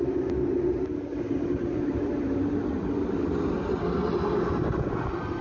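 ČD CityElefant (class 471) double-deck electric trains at a level crossing: one pulling away just after passing, and a second arriving and running past the crossing near the end, making a steady rumble.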